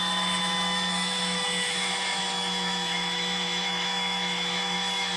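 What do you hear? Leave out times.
Compact router running at full speed with a steady high whine.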